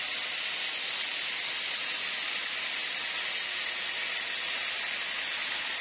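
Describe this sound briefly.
Band sawmill running steadily, its blade ripping a slab off an old log, a constant high whine over a dense hiss.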